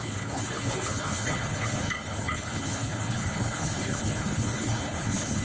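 Sliced mushrooms sautéing in a non-stick frying pan over a steady drone from the kitchen exhaust hood running on full. A spoon knocks against the pan three times in quick succession, between about one and two seconds in.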